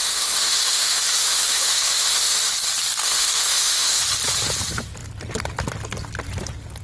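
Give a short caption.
Scored gizzard shad sizzling and hissing steadily as they grill on coarse salt.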